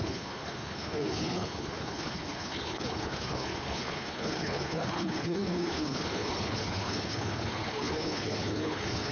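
Insects chirping in a steady, high, pulsing trill, with faint voices murmuring now and then, loudest about five and a half seconds in.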